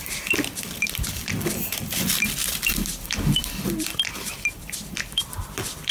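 Light, sharp ticks about twice a second, each with a small high ping, over faint rustling.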